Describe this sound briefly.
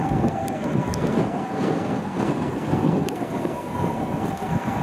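Storm-force wind gusting hard, rumbling on the microphone.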